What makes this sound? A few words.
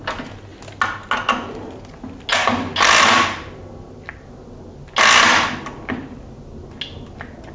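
impact driver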